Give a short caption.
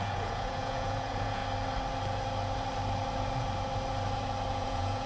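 CNC milling machine running a drilling cycle, a small drill in the spindle boring holes in a soft metal workpiece. There is a steady whine held at one pitch over a low hum.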